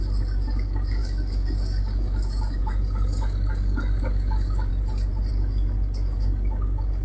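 Tractor-powered groundnut thresher running steadily: a constant engine hum under the churning of the threshing drum, with scattered light ticks.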